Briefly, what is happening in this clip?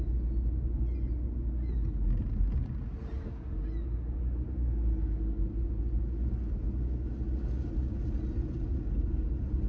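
A car driving slowly on city streets: a steady low rumble of engine and tyre noise.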